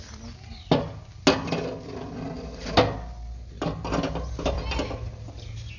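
Steel rebar rod knocking and scraping inside the metal filler neck of a JCB 3DX backhoe loader's tank as it is pushed down: sharp metallic knocks with a short ring, the loudest about a half, one, and two and a half seconds in, and more scraping clatter between them.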